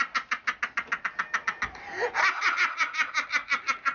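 Rapid high-pitched laughter in quick, even bursts of about eight a second, breaking off briefly about two seconds in and then carrying on.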